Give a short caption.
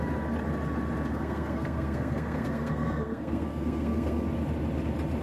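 Rice combine harvester running steadily: a constant engine drone with a steady high whine over it.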